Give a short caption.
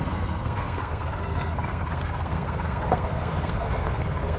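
Large bus's diesel engine running steadily under load as it crawls up a steep, rough dirt grade, heard as a steady low engine noise.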